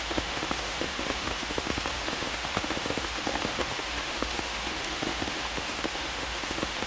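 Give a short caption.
Heavy rain falling steadily, a dense hiss of drops with many individual drops pattering on surfaces.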